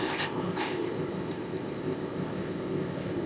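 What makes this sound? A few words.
sewing machine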